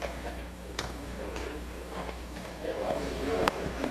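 Room tone of a large hall through an open microphone: a steady low hum under faint murmured voices, with a small click about a second in and a sharper click near the end.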